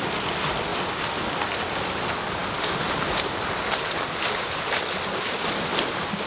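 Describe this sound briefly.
Swimmers splashing through freestyle laps in an indoor pool: a steady wash of churning water noise.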